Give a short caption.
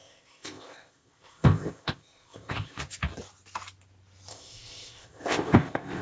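Scattered light taps, knocks and soft paper rustling as a sheet of white cardstock is taken out and laid down on the desk by hand.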